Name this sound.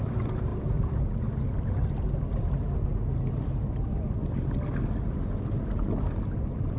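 wind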